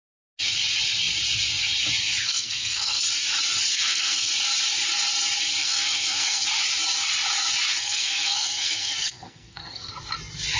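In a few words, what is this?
cooking pot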